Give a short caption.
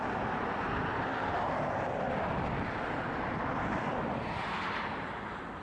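Jet airliner engine noise mixed with wind buffeting the microphone, a loud rushing that swells and eases.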